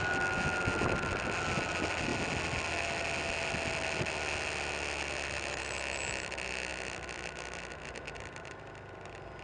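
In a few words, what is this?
scooter engine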